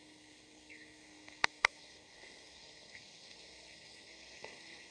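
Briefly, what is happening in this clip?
Steady chorus of insects, heard as an even high hiss.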